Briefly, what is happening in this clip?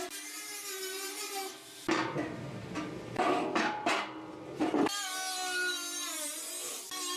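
Angle grinder's cut-off disc cutting through the thin steel of an oil drum, a steady whining grind.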